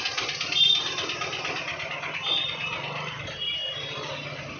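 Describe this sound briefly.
Street traffic in slow, congested movement: motor engines running with a steady hum of vehicles, and short high-pitched tones now and then.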